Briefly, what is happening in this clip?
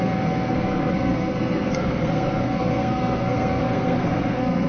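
Steady hum of a kitchen fan with a constant tone, with a few light clicks as chicken pieces are dropped into a stainless pot of boiling soup.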